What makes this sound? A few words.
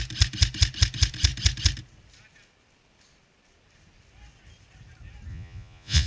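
airsoft gun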